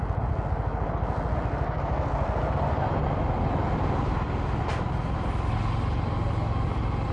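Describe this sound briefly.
Engine and road noise of the vehicle carrying the camera, running steadily with a low, even pulsing.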